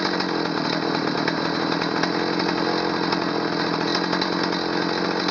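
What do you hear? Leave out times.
Stihl 029 chainsaw's two-stroke engine running steadily with its cover off, unchanging in pitch and level. It keeps running because its choke/stop lever has broken off, so it cannot be switched off.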